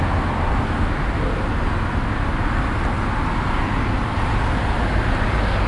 Another recording in the same area. The sound of loose slate stones inside the vineyard. In the background the traffic from the nearby main street and the voice of a child playing with the stones.
soundmap d - topographic field recordings and social ambiences